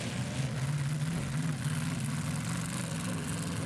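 Several demolition derby cars' engines running and revving together in a loud, steady drone whose pitch wavers up and down.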